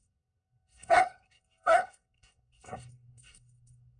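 Small dog giving two sharp, high barks about a second apart, then a quieter third bark about three seconds in: demand barking for a ball held back from it.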